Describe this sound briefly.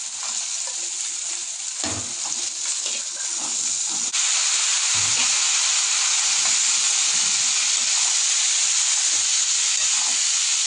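Chopped onions, green chillies and curry leaves sizzling in hot oil in a pan.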